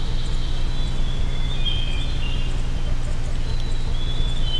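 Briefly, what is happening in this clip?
Steady low hum of a trail camera's microphone, with faint high chirping and trilling calls from the night woods coming and going throughout.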